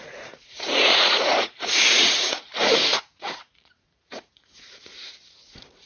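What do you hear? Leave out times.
A person with a head cold blowing their nose hard into a tissue.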